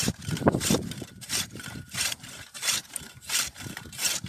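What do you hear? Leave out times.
Hand ice auger boring through lake ice.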